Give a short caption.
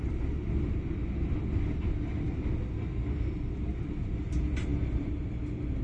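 MTR Kwun Tong Line M-Train in motion, heard from inside the carriage: a steady rumble of wheels on rail and running gear, with a faint high tone above it, as the train runs between stations and into the platform.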